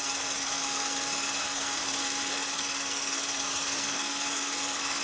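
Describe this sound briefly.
Cordless drill running at a steady speed, its bit boring into a block of wood, with a constant motor whine.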